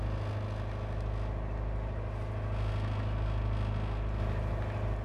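Boat engine running steadily while under way, a low, even drone.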